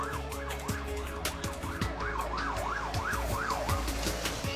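Ambulance siren on fast yelp, sweeping rapidly up and down about two and a half times a second as the ambulance arrives, over the low rumble of vehicle engines; the siren cuts off a little after three and a half seconds in.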